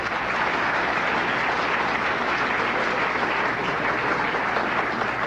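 Audience applauding: many hands clapping together in a dense, steady wash of applause.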